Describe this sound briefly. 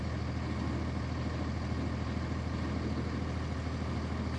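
1999 NovaBus RTS's Cummins ISC inline-six diesel heard from on board.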